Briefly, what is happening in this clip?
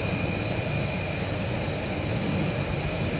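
Steady chorus of crickets and other night insects: a continuous high trill.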